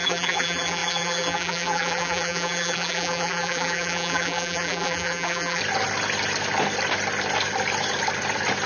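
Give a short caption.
Steady bubbling and trickling of water in a freshwater aquarium, from a stream of bubbles churning just below the surface.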